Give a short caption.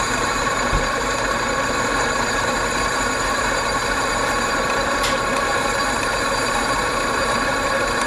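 Benchtop drill press motor running steadily while a dull 4.6 mm twist drill bit grinds slowly into steel box tubing under heavy feed pressure.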